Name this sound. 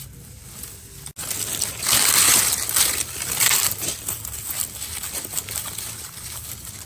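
leaf litter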